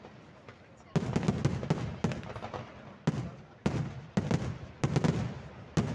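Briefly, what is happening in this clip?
Aerial fireworks display.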